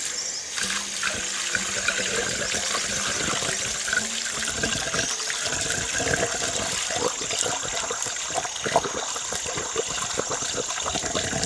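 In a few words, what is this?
water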